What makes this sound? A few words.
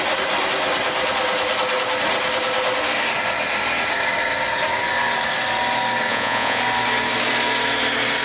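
bandsaw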